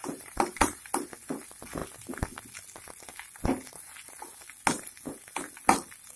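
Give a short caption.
Metal spatula scraping and knocking against a black wok as fried rice is stirred and tossed.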